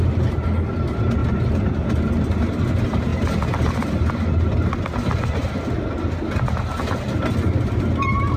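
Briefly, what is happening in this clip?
A small passenger train running along its track, heard from inside the carriage: a steady low rumble with scattered clicks and clatter.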